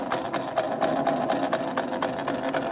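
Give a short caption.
1907 Duskes Vitograph 35mm projector's friction intermittent movement and gear train running.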